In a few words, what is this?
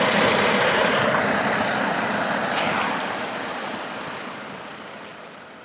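noise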